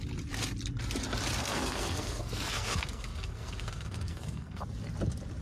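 Clear plastic protective wrap on new car seats crinkling and rustling as someone shifts and brushes against it, with a couple of light taps.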